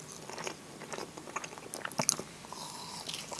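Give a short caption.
Close-miked biting and chewing of a moist chocolate scone dipped in syrup, with many small irregular mouth clicks and soft crunches.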